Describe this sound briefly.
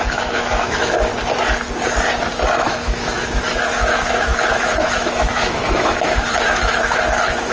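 Wooden spoon stirring a wet flour-and-salt playdough mixture in a stainless steel saucepan, scraping through the batter and knocking against the sides of the pot in quick, irregular taps. A faint steady hum runs underneath.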